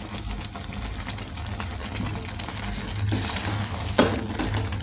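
Wooden spoon stirring thickening ugali (maize flour in boiling water) in a steel pot, with soft scraping and a knock about four seconds in, over a steady low hum.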